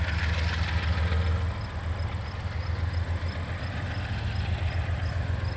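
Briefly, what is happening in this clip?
GE diesel locomotives, led by an ES44DC, throbbing low as they rev up.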